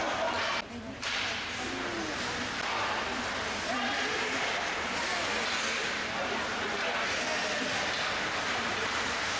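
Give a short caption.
Ice hockey game play in a rink: skates scraping the ice and sticks and puck clacking, with repeated sharp hits and thuds and players' and spectators' voices.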